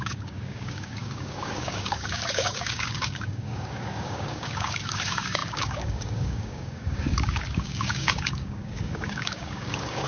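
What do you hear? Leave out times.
Wet sand-cement chunks crumbling in the hands and dropping into a tub of water: gritty crunching with water trickling and splashing, in repeated bursts.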